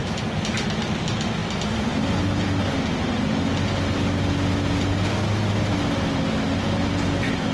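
Scania N94UB bus's 9-litre diesel engine running as the bus drives along, heard from inside the saloon, its note rising a couple of seconds in and easing off near the end. A few light rattling clicks in the first two seconds.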